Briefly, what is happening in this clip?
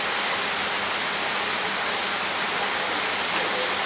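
Steady rushing and splashing of water in a tub crowded with Kohaku koi churning the surface.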